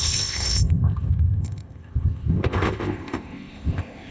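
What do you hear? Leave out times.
Spinning reel being cranked to wind in line, with wind buffeting the microphone and small knocks.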